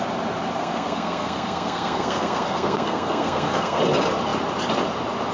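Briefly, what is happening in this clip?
Running noise of the Sonic limited express electric train heard from inside the carriage at speed: a steady rumble of wheels on rail, with a few louder clacks from the rail joints.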